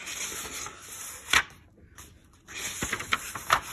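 Paper pages of a hardcover picture book being turned and smoothed flat by hand: rustling in two stretches, with a sharp flap of the page about one and a half seconds in.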